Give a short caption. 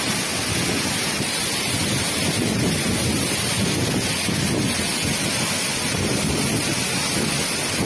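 Rushing water of a waterfall, a loud steady hiss.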